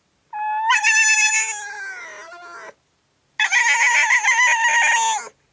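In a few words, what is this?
dog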